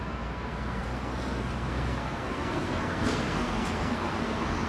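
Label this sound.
road traffic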